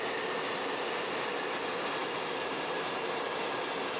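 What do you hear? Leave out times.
Bucharest Metro M5 train running through a tunnel, heard from inside the car: a loud, steady rush of wheels and running gear.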